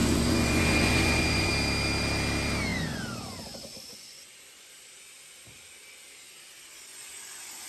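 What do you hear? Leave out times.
Fortress 27-gallon oil-free air compressor switched on with a click: the motor and pump start with a quick rising whine and run steadily, breaking in with the tank drain valve open.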